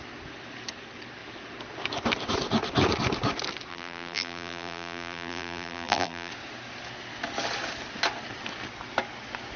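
Things being handled: scattered clicks, clinks and rustles in several short clusters over a steady background hiss.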